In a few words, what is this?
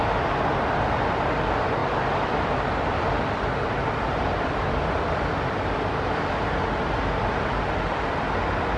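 traffic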